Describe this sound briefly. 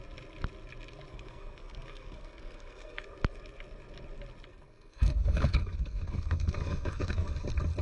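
Underwater sound picked up by a camera on the seabed: a steady low rumble and hiss of moving water with many scattered sharp clicks.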